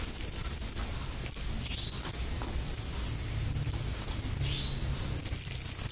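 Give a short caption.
Scattered rustling and scraping as hands handle a thin jumper wire on the sheet-metal back panel of an LED TV backlight.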